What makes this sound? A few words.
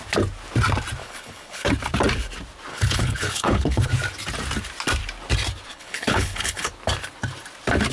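firewood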